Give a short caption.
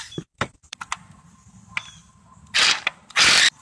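Cordless Milwaukee M18 impact wrench loosening engine motor-mount bolts.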